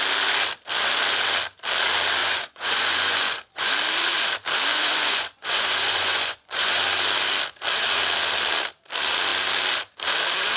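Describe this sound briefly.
Corded electric drill with a 65 mm concrete core bit cutting into a concrete block, the bit grinding through the concrete.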